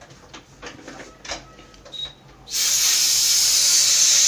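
A few faint taps of a metal fork against a ceramic bowl, then a sudden loud, steady hiss starting a little under three seconds in.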